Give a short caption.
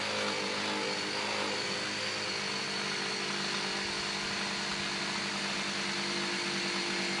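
Corded Harbor Freight variable-speed drum sander running steadily against a steel panel, taking old paint down to bare metal, with a constant high motor whine.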